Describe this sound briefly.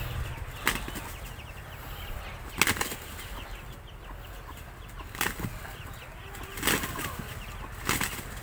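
Two fighting roosters clashing.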